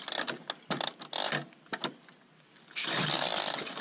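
Clicks and clunks from the kickstart and engine of a 1929 MT 500 OHV motorcycle, whose JAP overhead-valve single is not yet running, as the rider works it before starting. A louder, longer rush of mechanical noise comes about three seconds in.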